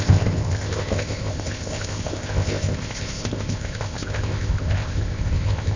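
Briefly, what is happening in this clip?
Shallow water lapping and sloshing around wading legs, with irregular small splashes over a low steady rumble.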